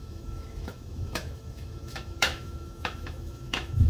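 A metal spoon clicking and knocking against the inside of a plastic blender cup while stirring thick carrot-cake batter: about seven irregular sharp clicks, the loudest about halfway through.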